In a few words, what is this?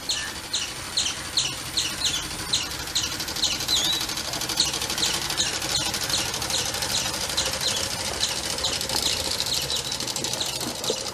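squirrel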